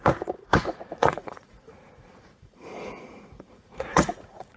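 A Joker Nomad knife being batoned through beech wood to split it for firewood: three sharp knocks on the blade's spine about half a second apart, then one more near the end.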